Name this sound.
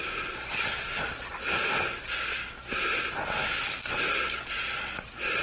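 breathing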